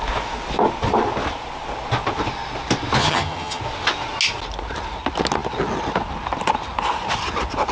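A hand tool scraping, clicking and knocking against the aluminium shower-door track and fibreglass shower wall as the frame and its caulk are worked loose, in irregular sharp knocks with scraping between them.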